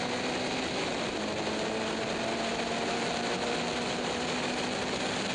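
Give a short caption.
Onboard sound of an open-cockpit race car's engine pulling hard at full throttle.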